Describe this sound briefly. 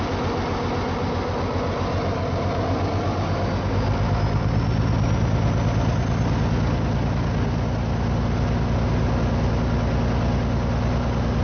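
Diesel engine of a ČKD T448p shunting locomotive running steadily.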